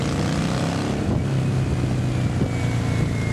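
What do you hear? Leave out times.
Engines of a group of cruiser motorcycles running steadily, heard from one of the bikes riding in the column.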